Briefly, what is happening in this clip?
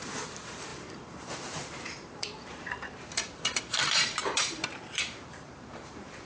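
Small clicks and scratching as the flesh is picked out of a piece of cooked bakasi with a toothpick.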